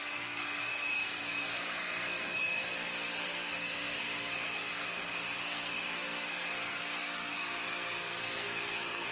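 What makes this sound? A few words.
rotary hammer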